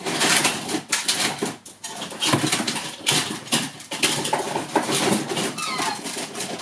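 Rummaging in a cardboard box of toys: irregular rustling and clattering of plastic and cardboard, with a few short squeaks near the end.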